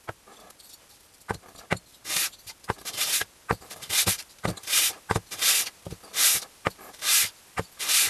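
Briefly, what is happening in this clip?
Finned engine cylinder rubbed back and forth on a sheet of abrasive paper to true its face.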